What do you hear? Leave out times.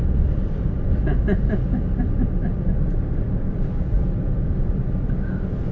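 Electric passenger train running, heard from inside the carriage as it slows into a station.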